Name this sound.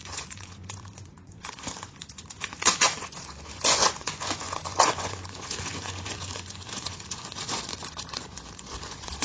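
plastic wrapping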